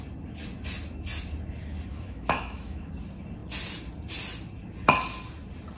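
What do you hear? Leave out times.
Aerosol can of Rust-Oleum camouflage spray paint hissing in short spurts, about half a dozen quick bursts in two groups, with a few sharp clicks.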